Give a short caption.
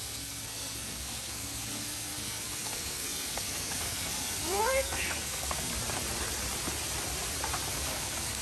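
Steady rush of a waterfall pouring into a canyon pool.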